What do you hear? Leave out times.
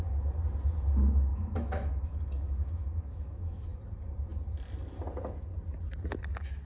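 Water poured from a clear plastic bottle into a potted peace lily's soil, splashing in short spells, with a few small knocks of the bottle being handled. A steady low hum runs underneath.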